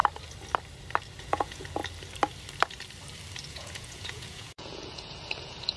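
Chopped garlic sizzling in hot soybean oil in a metal pot, with sharp pops about every half second. About four and a half seconds in, the sound changes to a softer sizzle with small ticks as a wooden spoon stirs the garlic.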